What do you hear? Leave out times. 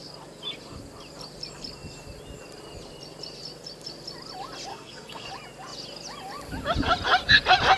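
Chorus of wild birds chirping and trilling.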